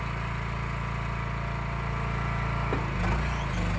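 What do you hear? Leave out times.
Small gasoline engine of an Eastonmade 12/22 hydraulic log splitter running steadily, its pitch shifting briefly under load a few times as the ram cycles. Occasional sharp cracks of wood splitting.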